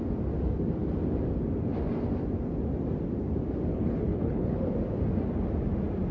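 Strong wind blowing across the microphone: a steady low rumble.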